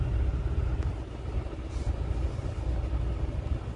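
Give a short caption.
Car cabin noise: a steady low rumble with air blowing from a dashboard vent, the airflow that is spinning the air freshener's propeller.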